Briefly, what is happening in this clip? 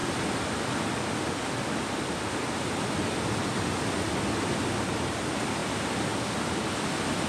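Sea surf breaking offshore and washing up the sand: a steady, even rush of water noise with no let-up.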